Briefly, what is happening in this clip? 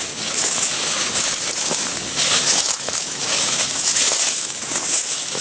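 Footsteps and clothing pushing through dry weeds and leaf litter: a continuous crunching, crackling rustle with irregular snaps of stems.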